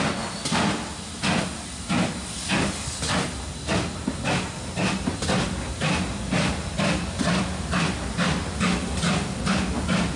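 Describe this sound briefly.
Steam locomotive pulling a train away.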